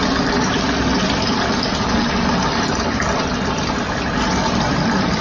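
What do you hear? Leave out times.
Water pouring in a steady stream from a tipped mini aquarium into a plastic bucket: the tank's old water being emptied out before the tank is washed.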